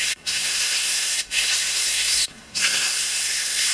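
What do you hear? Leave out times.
Aerosol brake cleaner sprayed into a motorcycle's front brake caliper with the pads removed.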